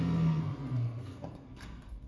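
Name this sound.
hand dryer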